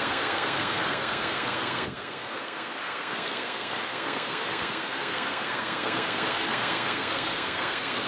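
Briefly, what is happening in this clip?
Typhoon storm of strong wind and heavy wind-driven rain.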